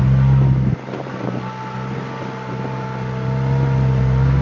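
Rock-crawling buggy's engine running under load as it climbs a steep rock ledge; its low steady note drops off about a second in and picks up again near the end.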